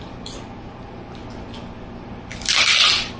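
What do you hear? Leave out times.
Close-miked eating sounds: four loud crunching bites or chews.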